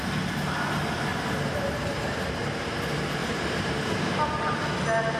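Grand Central Class 180 'Adelante' diesel multiple unit running close past and pulling away: a steady diesel engine drone under the rumble of its wheels on the rails.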